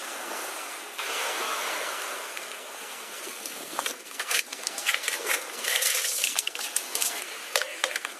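Sea surf washing steadily. From about three and a half seconds in, a run of sharp irregular clicks and cracks as live crabs' shells are handled and broken in a steel bowl.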